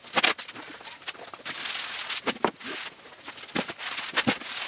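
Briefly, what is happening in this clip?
Sheets of plywood being handled and laid on a wooden table: a series of knocks and thuds as the sheets are set down, and a scraping slide as one is pushed across the tabletop.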